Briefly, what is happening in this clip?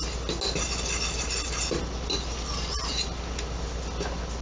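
Metal fork stirring dry flour, sugar, salt and baking powder in a mixing bowl: irregular light clinks and scrapes of the tines against the bowl.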